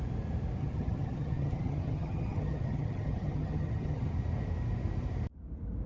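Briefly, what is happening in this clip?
Running noise of a Hokuriku Shinkansen E7/W7-series train at speed, heard from inside the car: a steady low rumble and rush.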